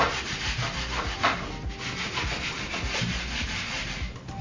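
A hand baren rubbed over the back of a sheet of paper laid on an inked gel printing plate, a run of repeated rubbing strokes as the monotype print is pulled.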